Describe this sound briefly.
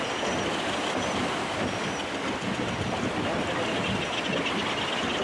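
A tour boat under way: its engine running steadily and water washing along the hull, with wind on the microphone.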